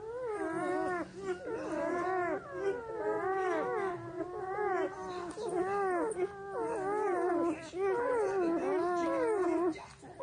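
Newborn German Shepherd puppies whining and whimpering almost without pause while they nurse: many overlapping high calls that slide up and down in pitch.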